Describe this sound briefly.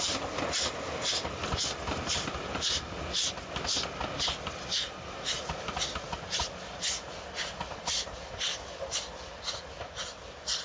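Steam locomotive hauling a passenger train.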